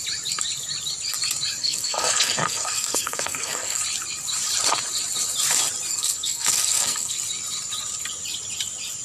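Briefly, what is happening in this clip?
Insects chirring steadily in the swamp, with several short bursts of rustling in the bankside grass.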